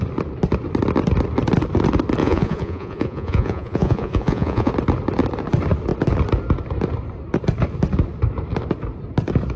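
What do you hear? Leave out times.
Fireworks display: aerial shells bursting in a dense, continuous barrage of bangs and crackles.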